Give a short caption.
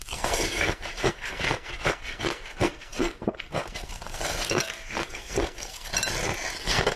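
Shaved ice crunching as it is bitten and chewed, mixed with the squeak and crunch of shaved ice being squeezed into lumps in gloved hands. The crunches come densely and unevenly throughout, very close to the microphone.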